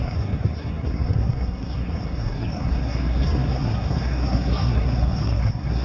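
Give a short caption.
Metra EMD F40PH diesel locomotive approaching with a steady low engine rumble, under a high, rapidly pulsing insect chirp.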